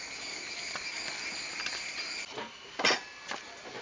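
Insects chirring steadily at a high pitch, which stops abruptly about two and a half seconds in; a brief short noise follows about three seconds in.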